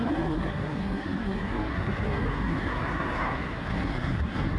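Distant fireworks display going off as a dense, steady rumble, with no single bang standing out.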